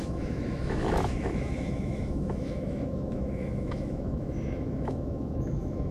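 Steady low wind rumble on the microphone out on open water, with a few faint clicks.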